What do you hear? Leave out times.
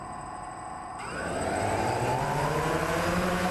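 DJI Phantom quadcopter's electric motors and propellers starting up.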